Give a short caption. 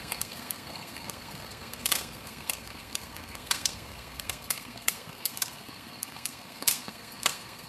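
Ambient nature sound bed: a steady rushing hiss with many irregular sharp crackles and pops scattered through it, and two faint steady high tones above.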